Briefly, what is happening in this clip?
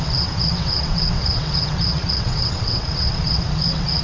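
Crickets chirping in a steady, even pulse, with short bird chirps now and then and a low rumble underneath.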